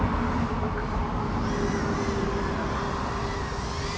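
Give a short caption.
Small FPV quadcopter's motors and propellers whining.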